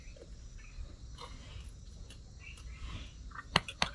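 A cow being hand-milked: soft, irregular squirts of milk into a nearly full steel pail of froth. Two sharp clicks near the end.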